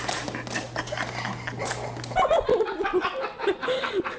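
A small dog wearing boots steps awkwardly on a hardwood floor, making a run of light taps and scuffs. About halfway through, people burst out laughing.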